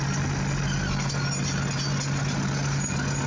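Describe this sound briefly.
Diesel engines of asphalt paving machinery running steadily, a continuous low drone under a dense mechanical clatter.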